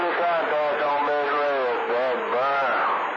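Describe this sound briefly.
A voice coming in over CB radio skip on channel 28 (27.285 MHz), heard through steady static hiss and hard to make out.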